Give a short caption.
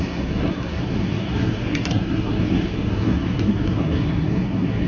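Steady wind buffeting the microphone on an open boat.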